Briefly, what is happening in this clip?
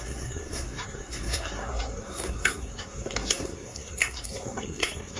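Close-miked eating sounds.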